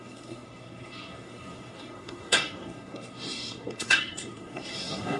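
Fingers mixing and scooping rice on a stainless steel plate, with soft squishing, over a faint steady hum. Two sharp, ringing metallic clinks against the plate come about halfway through and again a second and a half later.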